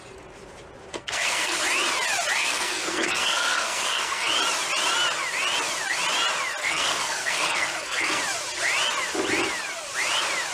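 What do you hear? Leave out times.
Makita 3x21 belt sander sanding the bare wooden shell of a vintage snare drum.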